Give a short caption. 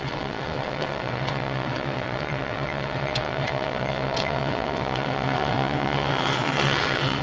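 Car engine and tyre noise heard from inside the cabin while driving, the engine note climbing slowly as the car gathers speed.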